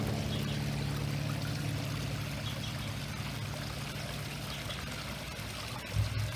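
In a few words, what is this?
water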